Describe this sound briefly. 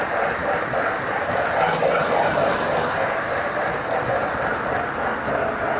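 Model train running along its track, heard from a car riding just behind the Pennsylvania steam locomotive's tender.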